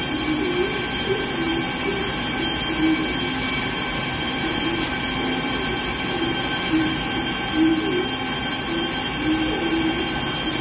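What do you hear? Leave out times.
Taiwan Railway EMU3000 electric multiple unit standing at an underground platform with its doors open. Its equipment gives a steady electrical hum with several high, constant whining tones.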